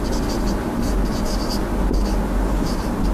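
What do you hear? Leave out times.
Marker pen writing on a whiteboard: a run of short scratchy strokes as a heading is written out by hand, over a low steady hum.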